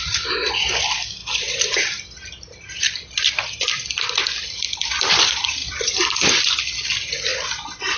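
Leaves and stems of climbing bean vines rustling and crackling under a hand, with many irregular sharp snaps and clicks as bean pods are picked.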